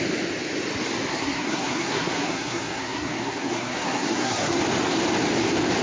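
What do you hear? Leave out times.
Small waves breaking and washing up on a sandy beach.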